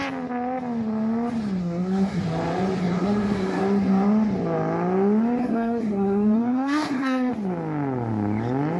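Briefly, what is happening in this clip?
Car engine revving hard over and over while the sedan drifts on a wet track, its pitch swinging up and down with each throttle stab as the rear wheels spin.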